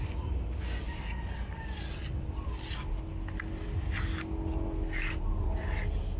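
A handheld grooming brush rasping through a chihuahua's short coat in repeated strokes, about one a second, with a single sharp click about halfway through.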